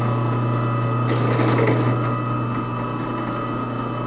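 Small benchtop drill press running at its lowest speed: a steady motor hum with a thin whine above it. About one and a half seconds in there is a short rougher, scratchier noise over it, as the freshly sharpened bit is brought down toward the steel.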